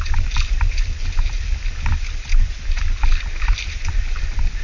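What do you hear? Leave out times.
Mountain bike riding down a rocky trail: wind buffeting the microphone as a steady low rumble, with frequent sharp clicks and rattles from the bike over the rocks.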